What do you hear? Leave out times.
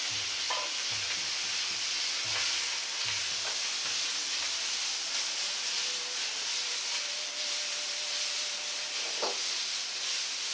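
Sliced pork sizzling in oil in a hot Chinese wok as it is stir-fried with long cooking chopsticks: a steady frying hiss.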